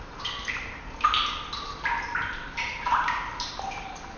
Madeira, Levada do Norte - cave
water dripping in a small mountain cave